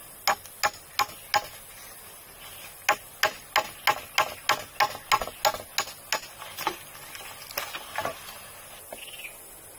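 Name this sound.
wood knocking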